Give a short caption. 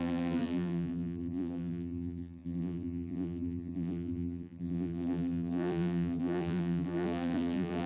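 2022 Yamaha XSR900's 890 cc inline-three, fitted with an aftermarket slip-on muffler, idling steadily.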